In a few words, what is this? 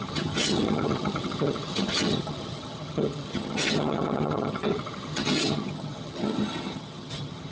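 hand plane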